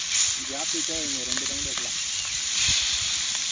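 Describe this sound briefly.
Marinated tilapia pieces sizzling in oil on a wide flat iron pan over a wood fire, the steady sizzle flaring up now and then as more pieces are laid on the hot metal.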